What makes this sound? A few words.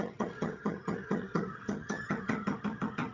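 tile tamping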